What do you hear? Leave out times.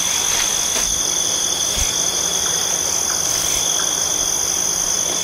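Crickets trilling steadily, a faint even high-pitched night chorus.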